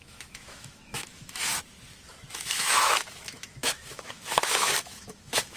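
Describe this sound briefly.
Coconut husk being prised and torn off on a metal dehusking spike.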